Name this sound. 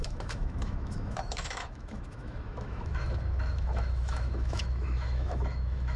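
fish handling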